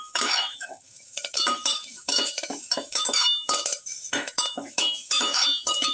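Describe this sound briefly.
Steel spatula scraping and clinking against a metal pan in rapid, continuous strokes as vegetables are stirred and sautéed.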